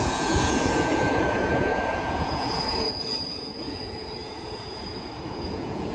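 Train wheels squealing on the rails over the rumble of a train moving through. The steady squeal jumps to a much higher pitch about halfway through, then fades near the end.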